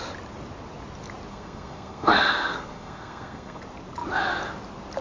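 A person sniffing twice, two short breathy sounds about two seconds apart, over faint background.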